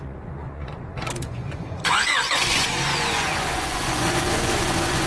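Car engine started with the key: a short burst of starter cranking about two seconds in, then it catches and settles into a steady idle. A faulty spark plug wire that caused a misfire has just been replaced.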